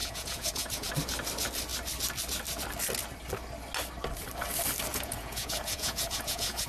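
Quick, regular rubbing strokes as Vintage Photo distress ink is worked onto paper over dried gesso, with a couple of sharper taps about three and four seconds in.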